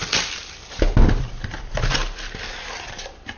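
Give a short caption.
Plastic wrapping torn off a sealed Panini Contenders Football card box and crumpled: irregular crinkling and tearing in bursts.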